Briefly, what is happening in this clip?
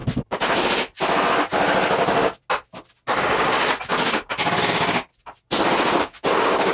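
Power tools working plywood: a string of short, loud bursts of tool noise, each cut off abruptly.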